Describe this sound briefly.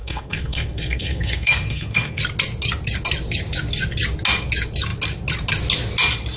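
A metal fork beating egg yolks and milk in a ceramic bowl.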